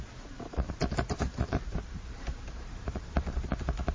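Computer keyboard being typed on: irregular key clicks, several a second, as a line of text is entered.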